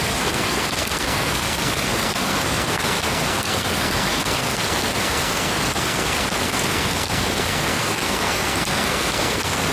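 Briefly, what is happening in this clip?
Steady rain: a constant even hiss with now and then a sharper single drop hit.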